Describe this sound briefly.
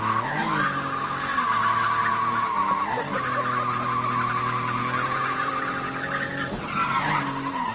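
Drift car's engine heard from inside the cabin, revving hard with its pitch repeatedly dropping and climbing again as the driver works the throttle and gears, while the tyres skid and squeal through the slides.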